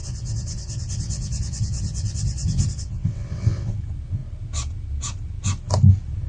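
Sharpie metallic gold marker scribbling rapidly back and forth on paper, about ten strokes a second, while it fills in a colour swatch. The scribbling stops about two and a half seconds in, and a few short separate taps follow near the end.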